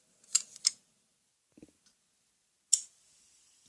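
Hard plastic toy tool pieces clicking against each other as they are handled: a few sharp clicks scattered through, with a duller knock a little before two seconds in.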